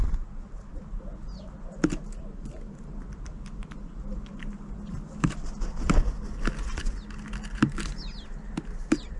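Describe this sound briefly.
Small birds at a feeder: irregular sharp taps and clicks, with a few short, high calls that fall in pitch scattered through.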